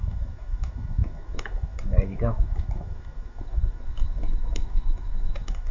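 Dry-grass tinder nest catching fire, crackling with scattered sharp snaps that come more often in the second half, over a low steady rumble. A brief voice sound about one and a half seconds in.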